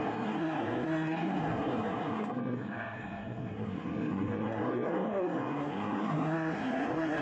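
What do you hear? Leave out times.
Holden Commodore engine held at high revs during a burnout, rear tyres spinning and smoking on the pad.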